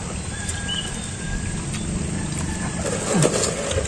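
Outdoor background with a steady low rumble, a few faint thin high chirps, and a brief louder sound with a quickly falling pitch a little past three seconds in.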